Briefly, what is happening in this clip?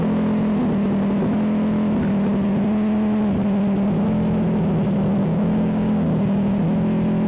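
A live noise-rock band dominated by a heavily distorted bass droning a riff that rocks back and forth between two close low notes. The sound is loud enough to overload the small camera microphone, so the other instruments come through faintly.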